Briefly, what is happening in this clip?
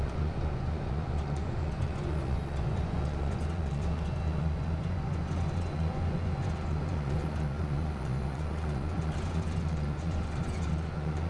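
Volvo B7TL Plaxton President double-decker bus under way, heard from inside on the upper deck: its Volvo straight-six diesel running at a steady low hum with road noise.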